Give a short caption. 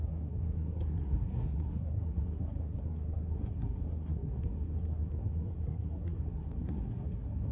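Semi truck's diesel engine and road noise heard from inside the cab while cruising.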